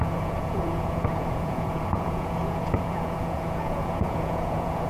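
Basketball bouncing on a hard court, five sharp knocks about a second apart over a steady low hum.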